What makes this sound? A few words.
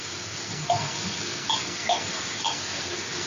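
mouse click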